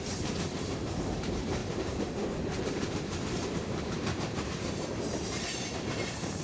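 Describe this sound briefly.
Loaded freight cars rolling past close by: a steady rumble of steel wheels on rail with the clickety-clack of wheels crossing rail joints.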